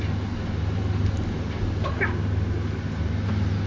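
Steady low hum of a fan oven's convection fan with the door open, and two sharp metal knocks near the end as the roasting tray and rack are handled.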